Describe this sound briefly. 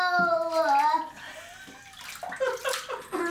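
A toddler singing in long held notes, with water splashing and sloshing in a bathtub.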